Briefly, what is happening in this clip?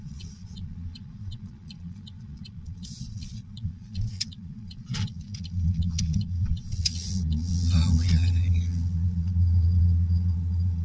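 Road and engine noise of a car driving, heard from inside the cabin.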